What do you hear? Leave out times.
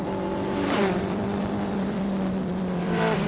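BAC Mono's specially built four-cylinder racing engine running at high revs.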